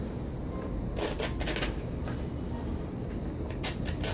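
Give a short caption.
A page from an old printed book torn by hand against a metal ruler, with paper rustling, in four short bursts.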